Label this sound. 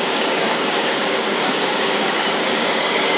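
factory machinery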